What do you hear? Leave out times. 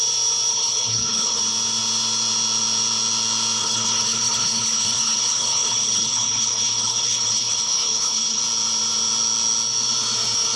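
CNC milling machine's spindle driving a 6 mm carbide end mill at 7000 rpm, cutting aluminium under flood coolant on a contour pass: a steady high-pitched whine over several constant lower tones.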